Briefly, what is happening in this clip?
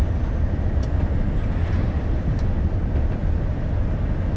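Steady drone inside a moving Volvo FH truck cab: diesel engine hum with tyre and road noise.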